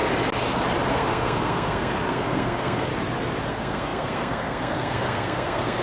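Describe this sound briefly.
Fire hose stream spraying water onto a burning boat: a steady rushing of water, with a faint low hum underneath.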